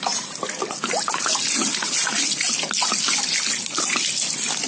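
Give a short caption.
Water splashing and sloshing in a cooking pot as a whole raw turkey is washed by hand, in two spells with a short lull between.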